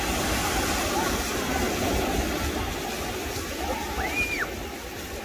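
Small waves breaking and washing in the shallow surf at the water's edge. A short high cry rises and falls once, a little past the middle.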